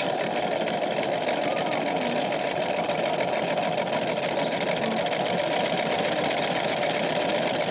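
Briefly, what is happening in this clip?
Toy washing machine's small electric motor running steadily while a rock tumbles and rattles in its plastic drum.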